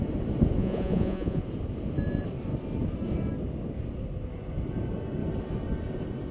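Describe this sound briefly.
Wind rushing over the camera microphone of a paraglider in flight, a steady low noise, with a couple of faint short beeps from the flight variometer.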